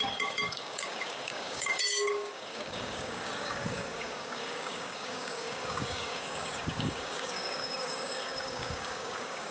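A quick run of clinks against a glass mixing bowl, then one louder ringing knock about one and a half seconds in. After that comes a faint steady hum of honeybees.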